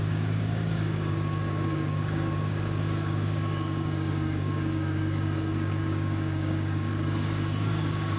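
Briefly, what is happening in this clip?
1953 Farmall Cub's four-cylinder flathead engine running at a steady speed as the tractor drives, heard close up from on board the tractor.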